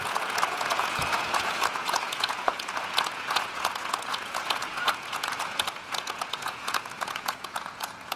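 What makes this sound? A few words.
applause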